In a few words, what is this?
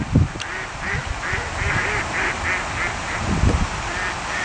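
duck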